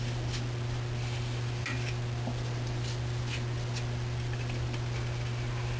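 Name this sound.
utensil taps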